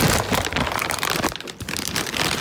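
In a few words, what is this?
plastic bag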